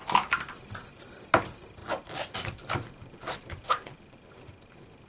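Craft supplies being handled on a desk: a scatter of light clicks, taps and paper rustles from plastic stamping tools and card. The clicks thin out over the last second or so.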